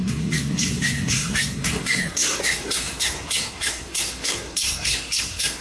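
A rapid run of short, sharp bird squawks, about four a second, growing louder and then fading near the end. A low held tone drops out a little over two seconds in.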